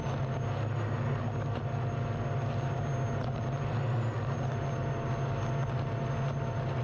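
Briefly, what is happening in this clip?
Unlimited hydroplane's turbine engine running at racing power, heard onboard: a steady whine over a deep rumble.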